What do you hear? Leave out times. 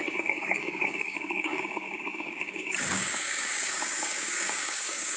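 A dab being taken from a glass recycler dab rig. First the concentrate crackles and sizzles on the hot quartz banger with water bubbling in the rig.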